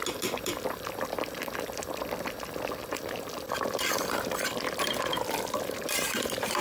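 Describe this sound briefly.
A steel spoon stirring pieces of mutton in a cooking pot.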